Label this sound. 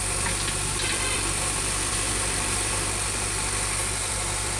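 backhoe loader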